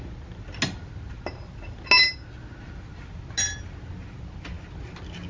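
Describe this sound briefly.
Steel combination wrenches clinking against each other and the brake caliper as a caliper bolt is loosened and the wrenches taken off: a few sharp clicks.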